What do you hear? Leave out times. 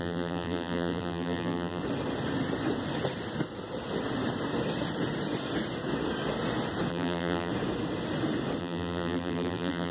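Container freight wagons rolling past close by.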